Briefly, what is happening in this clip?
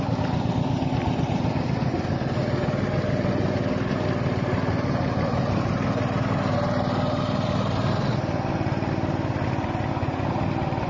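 Mini power tiller's small engine running steadily under load as its plough blade churns through wet paddy mud.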